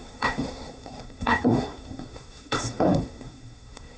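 A spoon clinking and scraping in a bowl of chopped vegetables and cheese while a hand pepper mill is turned over it: about five short, sharp clinks and crunches, irregularly spaced.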